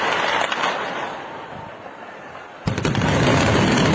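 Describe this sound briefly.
Controlled demolition of a high-rise tower with explosives.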